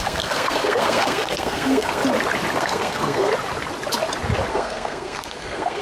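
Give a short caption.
Small ripples of lake water lapping and trickling over a pebble shore.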